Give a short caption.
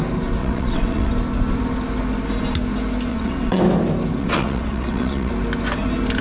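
Screwdriver and hands working at the wire-spool hub inside a MIG welder's open wire-feed compartment.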